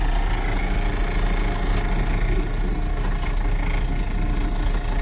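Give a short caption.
1979 Ford F600's 370 Lima V8 idling steadily, heard from inside the cab, with the heater blower motor running; the owner is thinking of replacing that blower motor.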